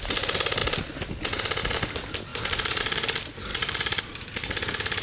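Airsoft electric gun (AEG) firing on full auto in short bursts, about six in a row, each a rapid clicking rattle of the gearbox cycling, lasting under a second with brief pauses between.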